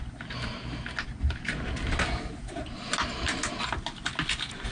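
Irregular light clicks and taps of a hand screwdriver and small plastic parts as the plastic motor gear casing of an FTX Outlaw RC buggy is fitted and screwed down, with a quick run of clicks in the middle.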